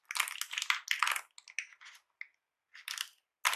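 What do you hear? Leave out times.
Packaging being handled: plastic wrap crinkling and a fabric sleeve rustling, in a string of short bursts with brief silences between.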